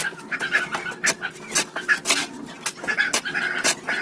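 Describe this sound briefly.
Mason's trowel scraping and tapping wet cement mortar on top of concrete hollow blocks: irregular clicks and scrapes as the mortar is spread and a block is set.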